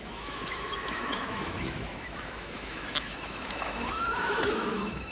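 A horse whinnying: a faint call about half a second in and a longer, louder one about three and a half to four and a half seconds in, with a few light knocks.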